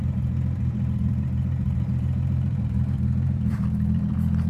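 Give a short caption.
TVR S convertible's Ford V6 engine idling steadily.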